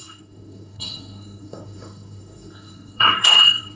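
A metal teaspoon clinking against ceramic dishes while cocoa is scraped out and stirred into flour: a faint tap about a second in, then two quick ringing clinks a little after three seconds.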